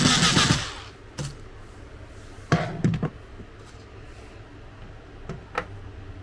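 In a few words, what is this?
power drill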